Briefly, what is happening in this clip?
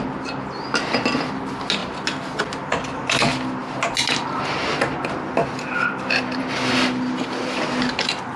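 Circlip pliers and a screwdriver clicking and scraping on the large steel snap ring of a Honda VFR800's rear hub as it is levered off.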